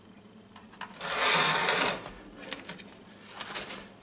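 Kitchen handling sounds: a scraping rub lasting about a second as a plate is slid across a plastic cutting board and hake steaks are handled, followed by several light clicks and taps as a steak is pressed into flour.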